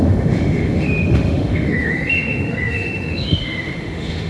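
A songbird singing a series of short whistled notes, some gliding and some held, over a low rumbling noise that slowly fades away.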